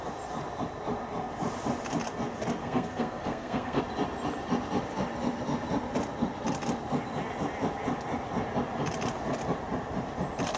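Steam locomotive working a train toward the listener, its exhaust beating at about two to three beats a second and growing louder as it approaches.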